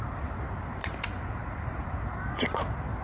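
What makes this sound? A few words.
whistle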